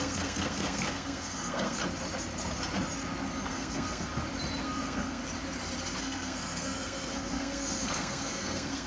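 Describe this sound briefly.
Kobelco SK200 excavator's diesel engine running steadily under hydraulic load while it digs and loads limestone, with a few knocks of rock.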